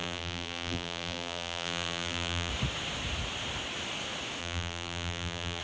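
Steady surf washing on the shore, mixed with wind on the microphone, with a few soft low thumps.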